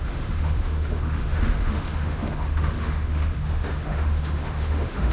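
Wind buffeting the microphone as a steady low rumble, over a faint wash of sea against the rocks.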